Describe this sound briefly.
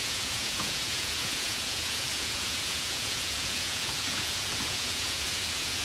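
Steady, even rain noise that starts abruptly and cuts off sharply.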